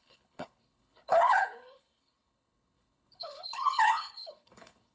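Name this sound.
dog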